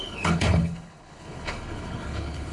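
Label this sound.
door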